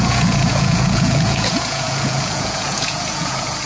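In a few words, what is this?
engine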